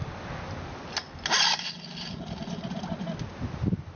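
Cold start attempt on a 1972 Evinrude 4 hp Lightwin two-stroke twin-cylinder outboard that has sat unused for a few years. The recoil starter rope is pulled once, about one and a half seconds in, and the engine turns over and fires briefly without settling into a steady run.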